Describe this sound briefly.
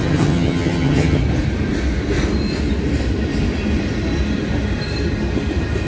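Freight train of tank cars rolling slowly past at close range: a steady low rumble of steel wheels on rail.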